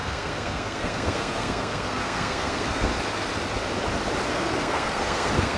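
Small waves washing in and sloshing over a sandy beach, with gusts of wind buffeting the microphone. The wash grows a little louder near the end.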